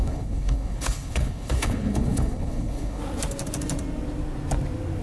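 Computer keyboard keys clicking at an uneven pace as a word is typed, with a quick run of keystrokes about three and a half seconds in.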